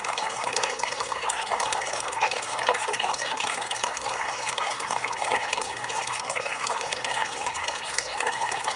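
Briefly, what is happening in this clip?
Small solar fountain pouring a thin stream of water from its spout into the water of its basin: a steady trickling splash.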